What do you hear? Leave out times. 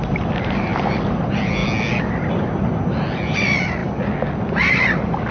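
A bird giving three short, harsh calls over a steady low hum and hiss, the last call the loudest.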